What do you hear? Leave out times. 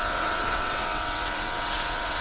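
Small battery-operated airbrush running steadily, its little motor buzzing with a high hiss of air as it blows wet white acrylic paint across a canvas.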